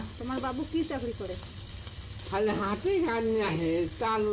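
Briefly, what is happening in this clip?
Food frying and being stirred in a pan, with a person's voice over it.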